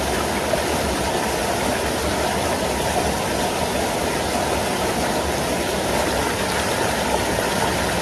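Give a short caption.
Small jungle waterfall and stream rushing steadily over rocks into a pool.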